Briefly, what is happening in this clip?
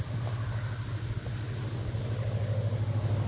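An approaching freight train: a steady low rumble that grows gradually louder as it nears the level crossing.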